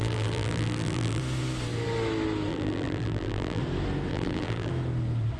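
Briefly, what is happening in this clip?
Four-wheel ATV buggy engine running under way, its pitch rising and falling again and again as the throttle is opened and eased off.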